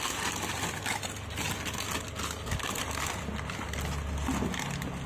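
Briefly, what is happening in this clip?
Tissue paper crinkling and rustling as hands unfold it from around a football boot in a cardboard shoebox.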